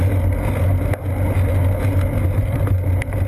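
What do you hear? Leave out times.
Loud, steady low drone and rumble of a bicycle rolling along a paved trail: tyre and road vibration carried through a seat-post-mounted GoPro Hero 2 in its housing.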